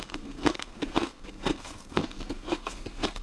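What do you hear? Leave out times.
Hard frozen shaved ice being crunched and chewed in the mouth.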